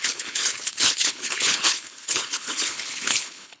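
Packaging crinkling and rustling in many quick, irregular crackles as a small wrapped package is opened by hand.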